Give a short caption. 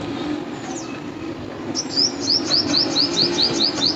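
A small bird chirping: a few scattered short falling chirps.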